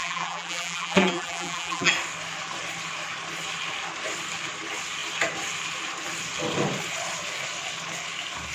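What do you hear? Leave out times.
Teriyaki sauce, thickened with cornstarch, sizzling and bubbling in a nonstick frying pan as metal tongs turn a piece of chicken, with several sharp clacks of the tongs against the pan.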